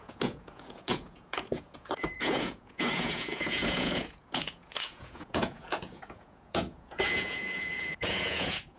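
Cordless drill/driver running in two bursts of a second or two each, backing screws out of a van's ceiling light fixture, with short clicks and knocks of handling between.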